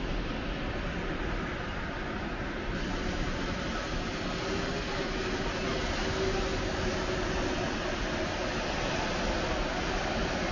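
Steady, even rushing noise with a low rumble. The hiss grows brighter about two and a half seconds in and cuts off sharply near the end.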